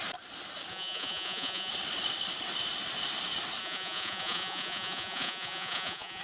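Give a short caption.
Milling machine running, its cutter working into a cast iron steam cylinder to cut a steam passage, a steady motor whine over the cutting noise.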